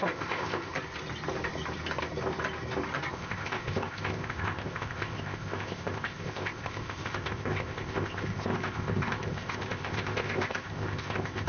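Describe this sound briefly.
Horse-drawn McCormick-International F-PB 1 hay tedder, probably from 1953, turning hay: a steady, fast clatter of many small ticks from its gears and forks.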